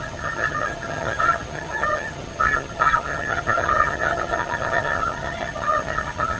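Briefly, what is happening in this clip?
A chorus of snow geese calling.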